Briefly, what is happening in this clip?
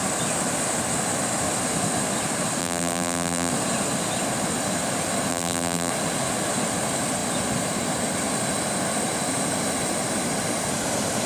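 Water rushing steadily over a low river weir and through rocky rapids, a continuous even noise.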